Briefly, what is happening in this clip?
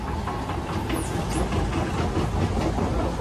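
Steady low rumble of a large airport terminal concourse.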